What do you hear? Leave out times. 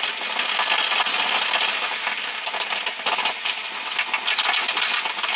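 Small metal clicks and ticks of a screwdriver working at a brass doorknob to release and pull the knob off.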